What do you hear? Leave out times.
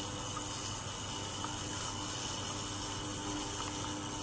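Ultrasonic cleaner running with a glass jar in its water bath, a steady high hiss over a low hum, while a small pump circulates water through tubing into the jar.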